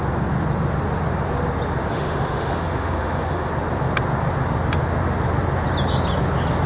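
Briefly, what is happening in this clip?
Colas Class 37 diesel locomotive's English Electric V12 engine: a distant low rumble growing slowly louder as the train approaches. Small birds chirp a few times.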